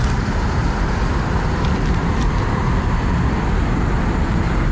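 Steady low rumble of outdoor background noise, with a couple of faint clicks.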